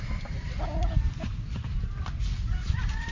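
Rooster clucking, with a drawn-out crow-like call starting about two and a half seconds in. Small sharp clicks of pliers working wire, over a steady low rumble.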